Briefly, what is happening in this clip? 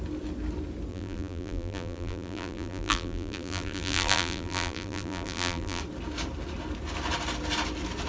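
Kittens moving about, eating dry kibble and digging in cat litter: faint scattered clicks and scratching.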